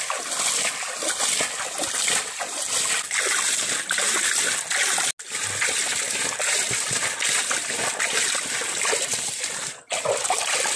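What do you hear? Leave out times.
Shallow muddy pond water splashing and sloshing irregularly as a person wades and churns the water.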